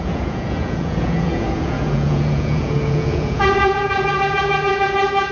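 Vintage Redbird subway train approaching with a steady rumble and low hum, then about three and a half seconds in it sounds its horn: one steady, bright blast of about two seconds.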